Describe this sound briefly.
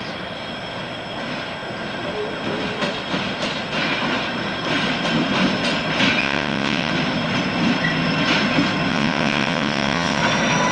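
Amtrak F40PH diesel locomotive and its train passing close, wheels clicking over rail joints.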